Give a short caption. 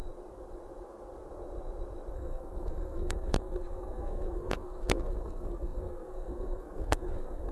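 Wind rumbling on a nest-box webcam microphone, rising and falling in gusts over a steady hum and a faint thin whine.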